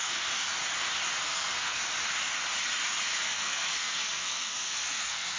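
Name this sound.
steam locomotive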